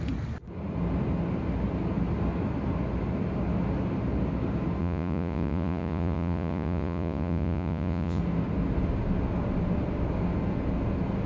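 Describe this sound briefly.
Steady low drone of a moored ship's engines running, with a hum held at one pitch.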